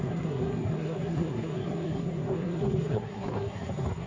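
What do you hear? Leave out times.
An engine running steadily.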